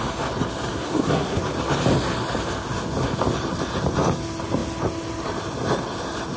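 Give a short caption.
Oxyacetylene torch flame with a small tip hissing steadily on the fluxed joint during bronze brazing.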